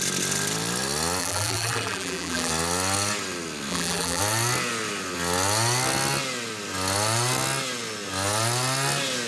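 Hitachi 33cc two-stroke brush cutter engine idling briefly, then revved up and down about six times on the hand throttle and dropping back to idle near the end, a test run of the engine.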